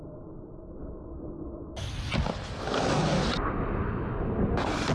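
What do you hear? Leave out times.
Skateboard wheels rolling on concrete, broken by sharp clacks of boards popping and landing, several tricks in a row.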